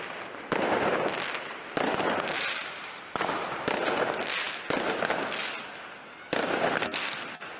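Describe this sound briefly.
Fireworks going off in quick succession.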